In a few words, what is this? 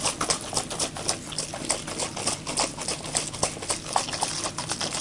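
plastic bottle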